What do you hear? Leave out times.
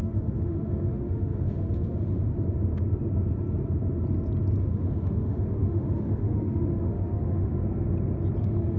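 A long freight train running steadily: a continuous low rumble with faint, steady high tones over it.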